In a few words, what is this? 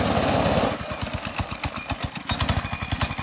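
go-kart engine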